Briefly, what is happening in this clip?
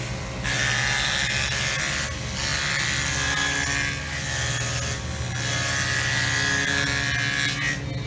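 Table saw with a dado head cutting a 3/8-inch rabbet into the edges of MDF door panels.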